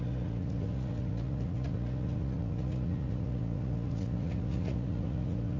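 Steady low electric hum of an aquarium air pump driving a sponge filter, with a few faint light ticks scattered through it.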